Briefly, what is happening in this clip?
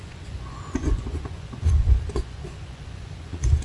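Pen writing on paper: faint, irregular taps and short scratches as each stroke is drawn, with soft low thuds of the hand and pen against the paper and desk.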